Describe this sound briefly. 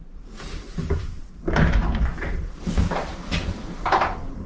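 A door being handled and opened.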